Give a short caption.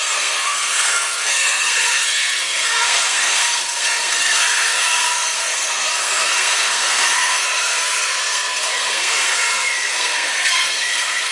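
CN freight train rolling past, its steel wheels squealing and grinding against the rails in a steady, high-pitched metallic screech made of many shrill tones.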